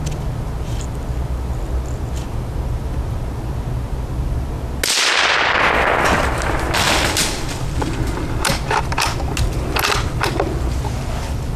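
A single suppressed .17 HMR rifle shot about five seconds in: a sudden crack with a noisy tail that fades over about a second. A scatter of sharp snaps and crackles follows over the next few seconds.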